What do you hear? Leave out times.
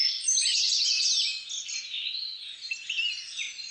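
Birds singing without pause, a dense chatter of short high calls.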